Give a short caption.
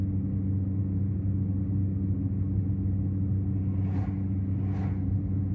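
A car cruising at steady speed on a highway: a constant engine hum with road noise.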